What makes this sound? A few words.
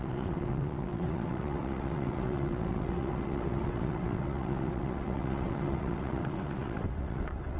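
engine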